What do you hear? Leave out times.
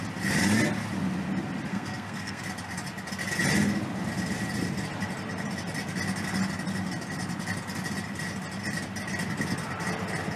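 Car engine idling with a series of short throttle revs, each a quick rise and fall in pitch.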